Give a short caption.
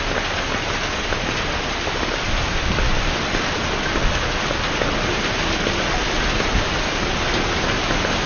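Steady rain falling.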